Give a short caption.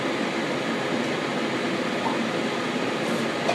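Steady mechanical hum of cinema projection-booth machinery and air handling.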